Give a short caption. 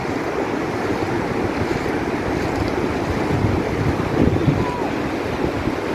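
Pacific surf breaking offshore and washing up over flat wet sand in a steady, continuous wash.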